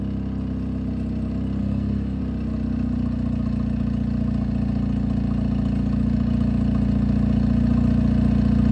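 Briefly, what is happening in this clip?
Mercury 9.9 outboard motor running on a garden-hose flush attachment after a cold start, holding a steady fast idle.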